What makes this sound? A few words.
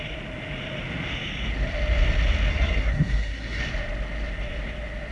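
wind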